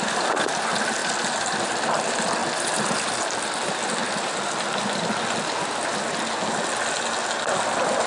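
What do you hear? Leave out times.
Steady sizzling hiss from a barbecue with two turkeys roasting in foil pans, drippings frying on the hot grill.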